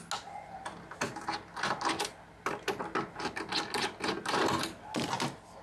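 Irregular clicks, taps and short rattles from handling a turntable's dust cover while the four screws holding it on are taken out.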